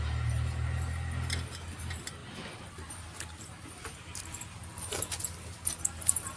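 Light clinking and jingling of hands, bangles and steel plates while eating rice and curry by hand, as scattered small clicks that grow more frequent near the end. A low hum fades out about one and a half seconds in.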